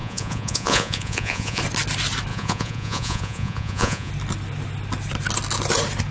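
Cardboard HeroClix booster box being torn open by hand: scattered tearing and rustling with a few sharper snaps, the loudest about a half, three and a half and five and a half seconds in.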